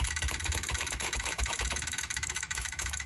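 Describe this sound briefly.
Stencil brush dabbing paint through a stencil onto a paper journal page.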